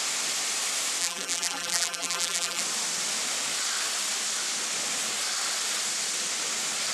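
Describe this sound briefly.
Concrete mixer drum turning and discharging wet concrete down a steel chute: a steady, loud rushing noise with the machine running underneath.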